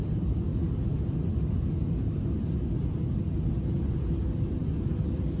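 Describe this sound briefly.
Steady low cabin roar inside an Airbus A350-1000 airliner in flight: airflow and engine noise heard from a window seat in economy, even and unchanging.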